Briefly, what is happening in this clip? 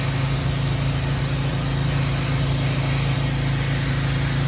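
Steady low mechanical hum of a running motor or engine, unbroken and even in level.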